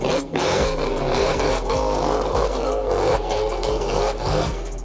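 Car engine revving up and down repeatedly in quick blips, its pitch rising and falling again and again.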